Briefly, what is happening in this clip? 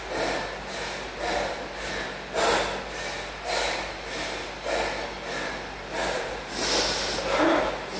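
A man breathing hard and fast, out of breath from a timed workout circuit.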